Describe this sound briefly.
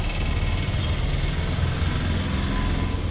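A steady low rumble of an idling engine.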